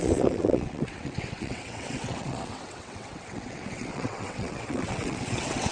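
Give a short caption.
Wind buffeting the microphone over the wash of sea waves against a rocky shore.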